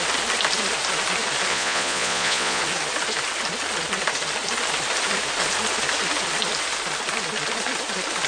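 Steady recorded rain hiss with scattered sharp drop ticks, used as the background masking track of a subliminal audio.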